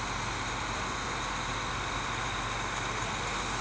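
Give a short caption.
Truck-mounted crane's engine running steadily, powering the hoist as a cut trunk section is lifted.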